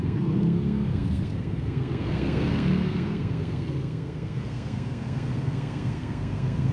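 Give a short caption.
Steady low rumbling background noise that swells and eases slowly, with no distinct knocks or clicks.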